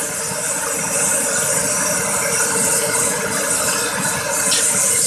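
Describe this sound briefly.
Metal spatula scraping and clanking against a large steel wok as nasi goreng mawut (fried rice with noodles) is stir-fried, over a steady sizzling hiss.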